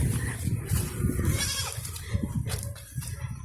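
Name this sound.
goat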